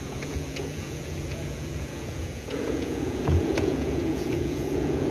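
Boot release cable being pushed through a hole and along the sill trim: a few light clicks, then a steady scraping rustle from about two and a half seconds in, with a knock partway and a short hiss near the end.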